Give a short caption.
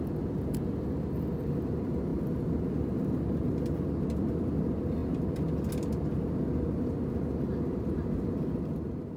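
Steady cabin noise of a jet airliner in cruise flight, engine and airflow rushing together.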